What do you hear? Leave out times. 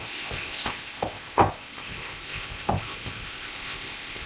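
Whole tomatoes sizzling in oil in a frying pan, being cooked down for tomato chutney.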